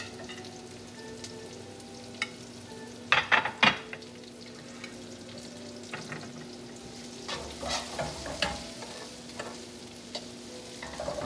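Sliced celery and carrots sizzling softly in hot oil in a nonstick pan while being tossed with metal tongs, with scattered clacks and scrapes of the tongs, loudest about three seconds in. A steady low hum runs underneath.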